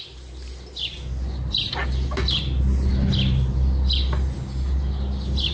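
A small bird chirps over and over, short high chirps that fall in pitch, about one every second. A low rumble swells in the middle, and two sharp clicks come about one and a half seconds in.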